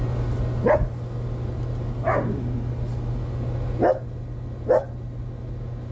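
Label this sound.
dog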